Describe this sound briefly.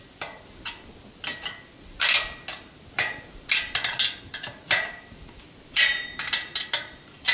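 Irregular metallic clicks and clinks, some ringing briefly, as the chain and steel fittings of a homemade bandsaw mill's lift mechanism are tightened by hand with tools.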